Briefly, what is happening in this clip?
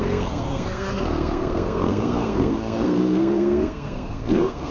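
Motocross bike engine heard from on board while riding a dirt track, revving up and dropping back again and again as the rider goes through the gears and on and off the throttle.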